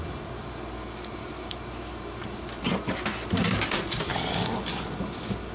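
Soldering iron and small tools being handled on a workbench: a few light clicks and knocks, the loudest cluster about two and a half to three and a half seconds in, over quiet room tone.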